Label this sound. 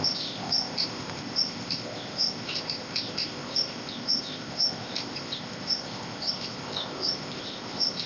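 chirping animal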